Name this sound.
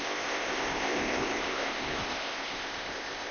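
waves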